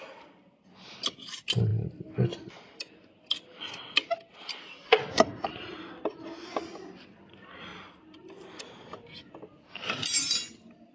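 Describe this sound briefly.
Small metal parts and hand tools clinking and tapping as a six-cylinder inline diesel injection pump is being reassembled, in scattered irregular clicks and knocks.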